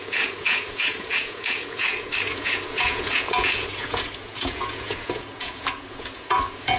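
Hand-twisted spice grinder ratcheting as seasoning is ground over the pot, sharp clicks about three a second for about four seconds. A few separate clicks follow later.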